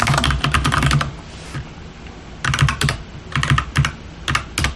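Typing on a computer keyboard: a quick run of keystrokes in the first second, then a pause, then several separate key taps through the second half.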